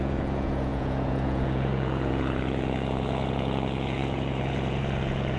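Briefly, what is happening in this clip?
Caterpillar 3406E inline-six diesel in a heavily loaded Peterbilt truck running under way through 6-inch stacks and an Aero Turbine 5050XL muffler.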